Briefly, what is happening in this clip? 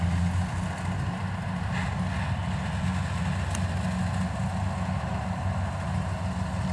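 Kubota rice combine harvester's diesel engine running steadily while cutting, a deep even hum.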